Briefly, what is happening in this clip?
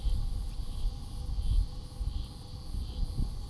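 Wind buffeting the camera microphone in low gusts.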